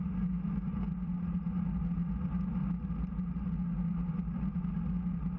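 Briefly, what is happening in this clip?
Steady wind and tyre noise on a bike-mounted action camera as a road bicycle rolls at speed on the track's asphalt. It is a constant hum with no letup.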